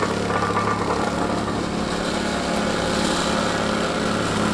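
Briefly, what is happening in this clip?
A small engine running steadily at idle, a low even hum with no change in speed.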